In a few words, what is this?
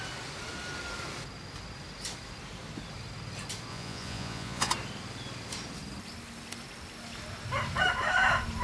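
rooster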